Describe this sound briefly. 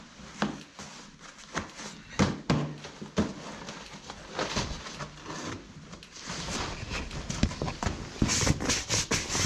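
Heavy leather draft-horse collars being handled, with scattered knocks and thumps.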